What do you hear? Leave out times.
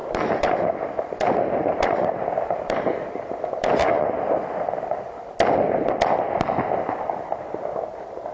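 Ground-launched firework battery firing a long series of shots.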